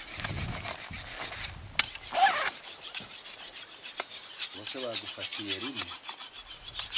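Rapid, even scraping of something being rubbed hard against a stone, stroke after stroke.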